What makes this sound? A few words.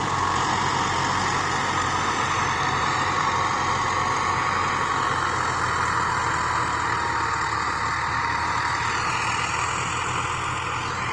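tractor engine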